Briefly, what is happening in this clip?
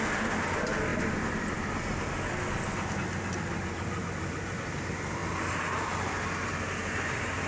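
Vehicle driving noise heard from inside a van's cabin: a steady low engine and road hum with tyre noise, swelling slightly at times.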